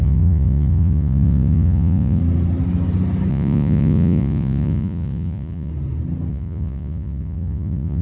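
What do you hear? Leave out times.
Cabover semi truck's turbo diesel heard from inside the cab. The engine note and a high turbo whistle climb together.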